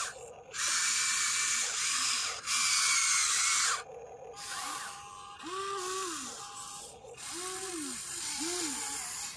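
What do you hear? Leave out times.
Huina 1593 RC excavator's electric motors and gearboxes whirring in bursts that start and stop abruptly as the boom, arm and bucket are worked to dig and load dirt.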